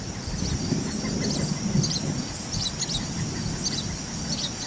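Distant thunder rumbling low and steadily, under a steady high drone of insects, with a few short bird chirps from about one and a half seconds in.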